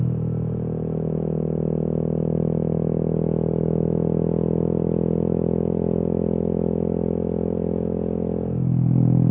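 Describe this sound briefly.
2020 Honda MSX/Grom 125's single-cylinder four-stroke engine through a Kemimoto aftermarket exhaust, running at steady revs while riding.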